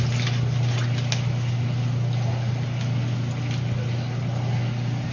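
Plastic spoon stirring liquid jello in a stainless steel bowl, with scattered light clicks and scrapes against the metal, over a steady low hum.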